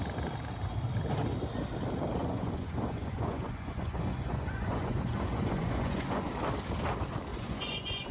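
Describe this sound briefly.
Busy city road traffic heard from a moving vehicle among trucks and motorcycles.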